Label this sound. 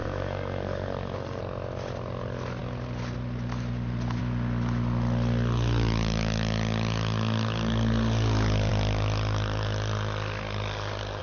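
snowmobile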